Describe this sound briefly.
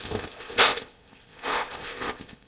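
Latex 360 modelling balloons being twisted together by hand: rubber rubbing and squeaking in a run of scrapes.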